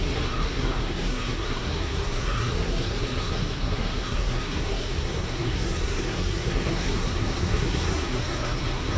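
Steady rush of airflow over the canopy inside an ASK 13 glider's cockpit at about 60 knots, with a faint high whistle that slowly rises and falls in pitch.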